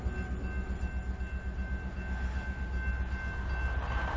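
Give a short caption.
Diesel freight locomotives running with a heavy, steady low rumble, with faint steady high-pitched tones over them.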